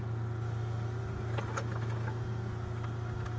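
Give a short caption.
Mini excavator's engine running steadily with an 18-inch digging bucket.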